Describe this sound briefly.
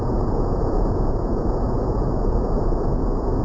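Waterfall pouring over a rock ledge into a churning pool: a steady rush of falling water.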